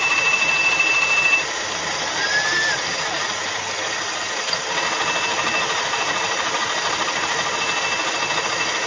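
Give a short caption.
Milling machine spindle turning a fly cutter through an aluminium workpiece: a steady machining hum.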